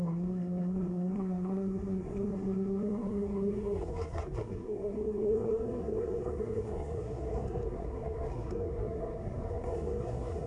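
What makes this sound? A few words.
vehicle motor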